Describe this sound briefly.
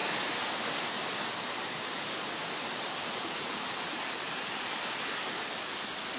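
Water of a small waterfall pouring over rock into its stream: a steady rush of falling water.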